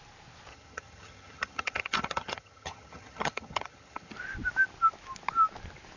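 Plastic dehydrated-meal pouch being torn and pulled open by gloved hands: crinkling and crackling, with the sharpest crackle about three seconds in. A quick run of short whistle-like chirps sounds about four to five seconds in.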